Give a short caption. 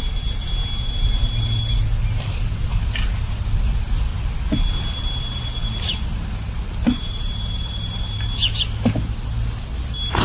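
Insects trilling steadily and high.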